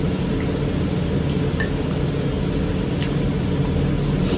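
Spoons and forks clinking against ceramic plates and bowls during a meal: about five light clinks, one ringing briefly about one and a half seconds in. A steady low background hum runs underneath.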